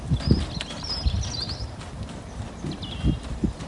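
Hoofbeats of a ridden grey horse on a loose gravel arena surface: dull, uneven thuds as it moves across the ring.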